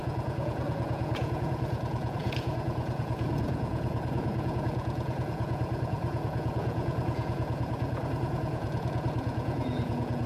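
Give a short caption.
An engine idling steadily with a rapid, even pulse, and a few sharp clicks over it.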